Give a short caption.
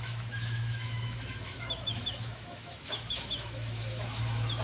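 Young chicken calling while it is held.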